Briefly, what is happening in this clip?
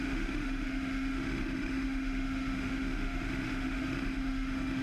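Van's RV-7's 200 hp Lycoming IO-360 four-cylinder engine and two-blade propeller running at steady power as the plane lifts off and climbs: a loud, unchanging drone.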